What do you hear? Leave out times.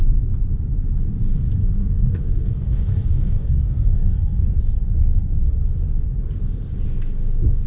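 Mercedes GLC 250 d's four-cylinder diesel and tyres heard from inside the cabin: a steady low rumble while driving slowly on a rough road, with a few light clicks early on and patches of hiss that come and go.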